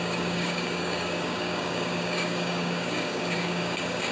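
A steady low background hum, with a few faint light clinks of metal carburetor parts being set into a wire parts basket.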